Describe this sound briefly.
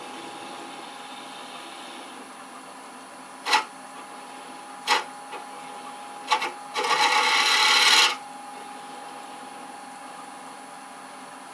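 Wood lathe running with a steady hum while a hand-held tool bores a starter hole into the centre of the spinning wooden box blank: scraping cutting noise in short bursts, a few sharp clicks.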